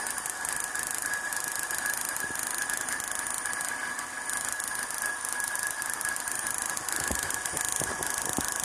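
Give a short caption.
High-voltage sparks from a Ford EDIS-4 ignition coil pack snapping rapidly across an open test gap from a spark plug to a pointed electrode, making a continuous hissing crackle. Over it runs a steady high whine from the electric drill that spins the disc.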